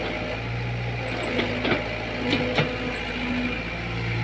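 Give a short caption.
Caterpillar E70B excavator's diesel engine running steadily, its note dipping and recovering several times as the arm and bucket work the mud, with a few sharp knocks along the way.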